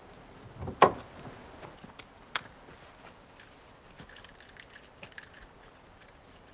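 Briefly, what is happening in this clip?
Scattered thumps, clunks and clicks of two cars being readied for a jump-start: car doors and hoods, and jumper-cable clamps handled in the engine bays.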